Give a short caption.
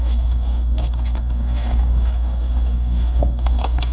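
Paper banknotes being counted out and slid into cash envelopes: soft scattered rustles and ticks.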